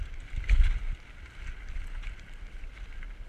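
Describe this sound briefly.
Diamondback Recoil 29er mountain bike ridden fast over a dirt singletrack: tyres rumbling over dirt and stones, with wind buffeting the microphone.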